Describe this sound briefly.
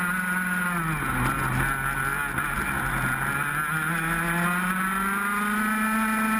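Onboard sound of a 125 cc two-stroke racing kart engine at racing speed. Its pitch climbs steadily along the straights.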